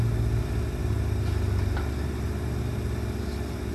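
Steady low hum of the meeting room's background noise, with a faint click about two seconds in.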